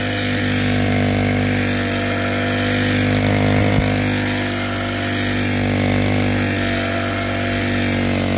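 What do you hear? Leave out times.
Brush cutter engine fitted with a 12-inch circular blade, running steadily at high speed, its level swelling and dipping slightly.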